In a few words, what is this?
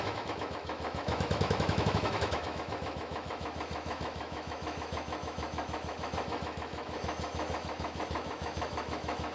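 motorcycle engine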